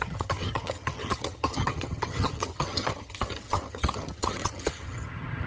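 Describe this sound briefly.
Missouri Fox Trotter gelding's hooves striking a leaf-covered dirt trail in a quick, even gaited rhythm under a rider, getting louder as the horse comes closer.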